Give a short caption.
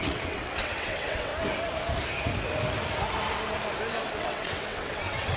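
A football being kicked and bouncing on an indoor sports-hall court, as scattered dull thuds over the steady murmur of a crowd and occasional shouts.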